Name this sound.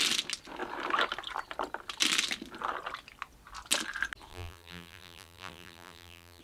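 snail shells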